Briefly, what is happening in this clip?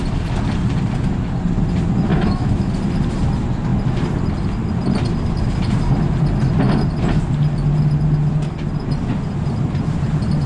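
Route bus driving along, heard from inside the cabin at the front.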